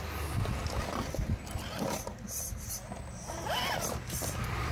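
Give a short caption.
Electric drive of an Axial SCX10 RC rock crawler whining in short bursts of throttle, with tyres and chassis scraping and knocking on lava rock as it climbs.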